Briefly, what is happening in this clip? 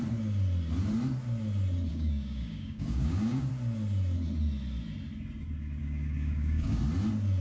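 Ford Escort's freshly rebuilt turbocharged four-cylinder engine on its first run, revved in repeated throttle blips that climb to about 3,000–4,000 rpm and fall back. It is revving with no load, and the turbo makes no boost.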